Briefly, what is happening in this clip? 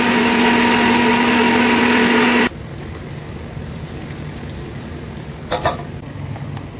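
Wooden spoon stirring sautéed onion and tomato in a steel pot, with scattered clinks.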